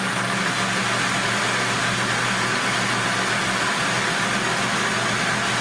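Philco countertop blender running steadily at full speed, mixing a thick cake batter, with a low motor hum under an even whir.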